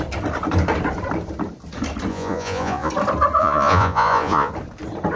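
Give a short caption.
A flock of chickens clucking.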